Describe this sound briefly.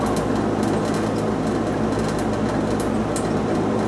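Thin stream of tap water trickling steadily from a kitchen faucet into a stainless steel sink, with small splashing ticks over a steady low hum.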